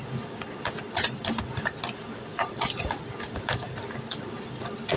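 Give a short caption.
A deck of tarot cards being shuffled by hand.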